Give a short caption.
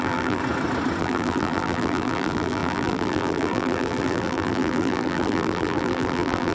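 Borewell drilling rig running steadily, its engine and hydraulics driving the drill in the bore, with a fast knocking rhythm.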